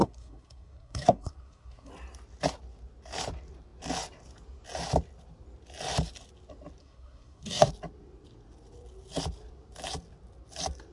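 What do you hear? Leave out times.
Mora Bushcraft Black knife dicing an onion on a wooden cutting board.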